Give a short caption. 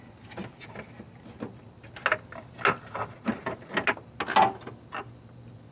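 Irregular knocks and clicks of a plastic radiator cooling-fan shroud being worked down into its guides.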